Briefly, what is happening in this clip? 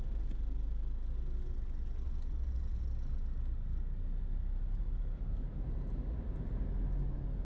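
Steady low rumble of engine, tyre and road noise heard from inside a car's cabin at highway speed.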